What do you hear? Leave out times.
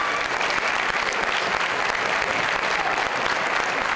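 Audience applauding steadily.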